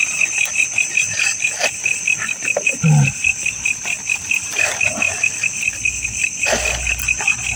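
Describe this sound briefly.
Night insects chirping steadily in a rapid pulsing trill.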